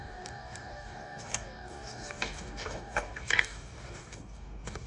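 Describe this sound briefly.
A picture-book page being turned by hand.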